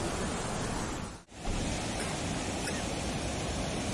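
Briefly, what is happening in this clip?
Steady rushing of a waterfall.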